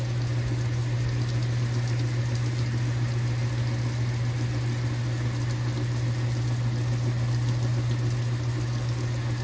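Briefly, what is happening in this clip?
KitchenAid washing machine running steadily through its cycle, a loud even motor hum.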